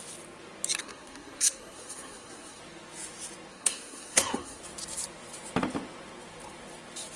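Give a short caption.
Small steel parts of a DeWalt DCH273 rotary hammer clinking in the hands and being set down on a wooden tabletop.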